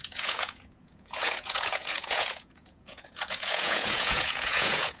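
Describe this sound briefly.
Clear plastic wrapper crinkling and rustling in irregular bursts as it is pulled off a plastic doll.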